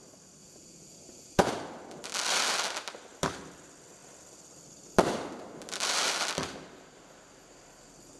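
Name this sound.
firework cake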